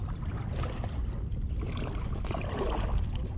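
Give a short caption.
Steady rushing of a fast-flowing river, a continuous noise with no distinct strokes or rhythm.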